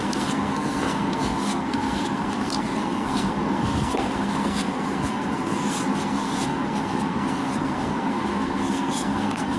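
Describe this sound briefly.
Flat paintbrush brushing varnish onto a tape-covered jar lid: soft scratchy strokes and light, irregular handling ticks, over a steady background hum.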